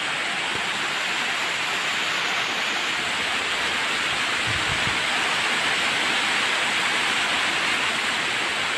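Steady rain, an even hiss with no change in level, with one faint low knock about four and a half seconds in.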